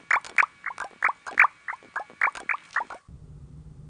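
A quick run of about a dozen short, high squeaks, each dropping in pitch, about four a second, fading out about three seconds in; then a faint low hum.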